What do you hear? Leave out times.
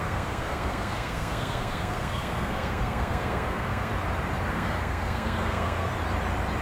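Open rural outdoor ambience.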